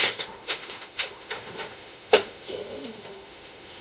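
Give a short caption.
Hacksaw sawing a slot in a cast-metal fly-cutter body clamped in a vise.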